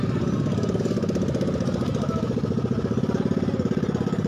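Mitsubishi Fuso truck's diesel engine idling, a steady fast pulsing beat that grows stronger near the end.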